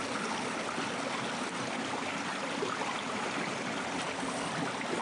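Shallow rocky mountain stream running over stones and small cascades, a steady sound of flowing water.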